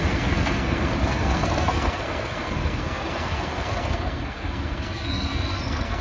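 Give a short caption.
Pair of Class 97/3 locomotives, rebuilt Class 37s with English Electric 12CSVT V12 diesel engines, pulling away and passing close by. The engines run loud with a steady low drone and a run of sharp wheel clicks.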